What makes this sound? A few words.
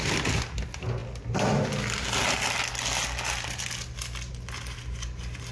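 rustling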